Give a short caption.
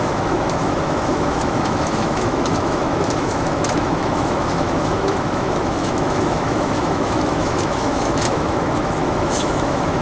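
Steady hum and rumble inside the carriage of a JR Tokaido Line commuter train standing halted after an emergency stop button was pressed, with a few faint ticks.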